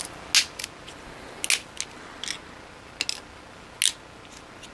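Irregular sharp plastic clicks and snaps, a few louder ones among smaller ticks, as the plastic front of a clock radio's LED display is pried off its circuit board with a small metal tool.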